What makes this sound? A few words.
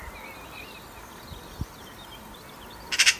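magpie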